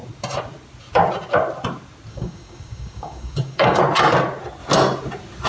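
Metal clunks and knocks of a new burner tube being rocked and set into place in a Char-Broil propane grill's firebox. They come in several short clusters, the loudest about four seconds in and again near the end.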